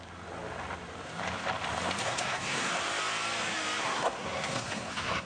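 Honda CR-V driving past close by on a loose dirt track: the engine revs up and down under load while the tyres crunch over gravel with scattered stone clicks. The sound swells as the car comes alongside and fades as it pulls away.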